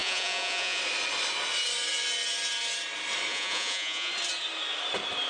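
Evolution S380CPS cold cut saw slicing through 1/8-inch-wall, 1.5-inch square steel tubing, a steady scraping cut over the motor's whine. The whine sags under load, picks up again about four seconds in as the blade breaks through, then begins to wind down near the end.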